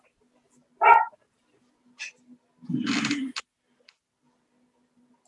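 A dog barking in short calls: one brief bark about half a second in and a longer one about two and a half seconds in.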